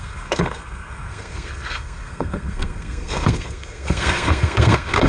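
Fishing gear being loaded into a car's boot: a few knocks and clunks as items are set down, the loudest about three and a half seconds in, then rustling and a quick run of clunks near the end as a bag and rod holders go in.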